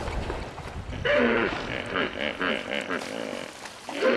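Hippopotamus giving loud grunting calls that fall in pitch, one about a second in, shorter ones after it, and another near the end.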